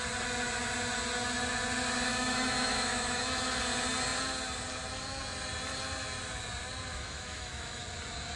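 DJ1 foldable quadcopter drone hovering, its four small propellers making a steady buzzing whine of several pitches together. It gets a little quieter about four seconds in.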